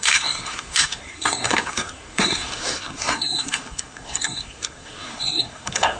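Sharp, separate plastic clicks and knocks from a new 63 A miniature circuit breaker being handled, several spread over a few seconds.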